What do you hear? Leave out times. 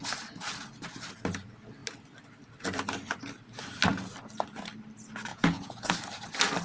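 Small knife slicing packing tape on a cardboard box and the flaps being torn and pulled open, a quick run of scratches, scrapes and cardboard rustles with a few sharper snaps, played sped up.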